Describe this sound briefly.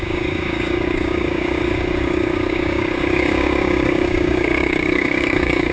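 Honda ATC 350X three-wheeler's single-cylinder four-stroke engine revving up and easing off again and again while riding over sand dunes.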